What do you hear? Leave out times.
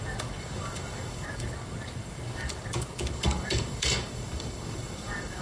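A few scattered keystrokes on a computer keyboard, single taps and short runs of clicks.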